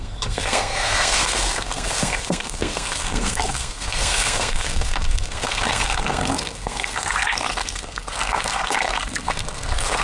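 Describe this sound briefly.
Bare hands kneading raw chicken pieces in a thick red marinade in a plastic tub: wet squelching and sloshing.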